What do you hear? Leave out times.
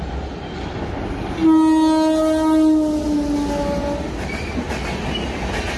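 An express train passing through a station at speed: its horn sounds briefly.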